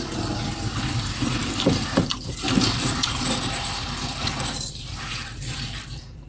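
Metal spoon scraping and scooping through soft, flaky freezer frost, a steady crunchy rasp with a few sharp clicks about one and a half and two and a half seconds in, dying down near the end.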